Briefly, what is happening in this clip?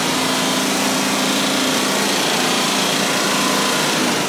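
Mattress-factory production machinery running steadily.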